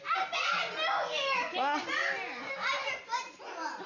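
Young children's high-pitched voices, shouting and squealing without clear words, as they play a chase game.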